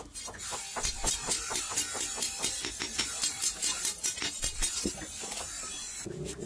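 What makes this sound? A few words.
hammer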